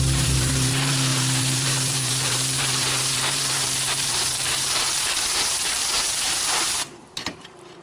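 Low-pressure water spray from a pressure-washer wand hitting roof tiles: a steady hiss that cuts off suddenly about seven seconds in, followed by a couple of faint clicks.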